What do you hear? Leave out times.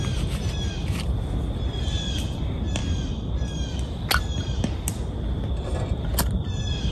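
Birds calling over quiet outdoor ambience, with short chirps repeating throughout and a steady high tone beneath them. A few sharp clicks.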